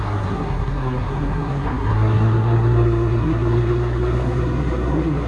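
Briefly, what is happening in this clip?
Kubota M6040SU tractor's four-cylinder diesel engine running under load while it pulls a rotary cultivator through wet paddy soil.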